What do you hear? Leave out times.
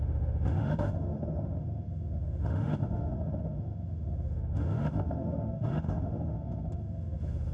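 Porsche Panamera GTS 4.0-litre twin-turbo V8 exhaust at a steady idle in Dynamic mode, revved in sharp blips that rise and fall back to idle.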